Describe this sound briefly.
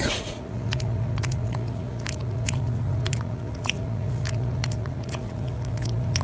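A pet monkey chewing and licking close to the microphone.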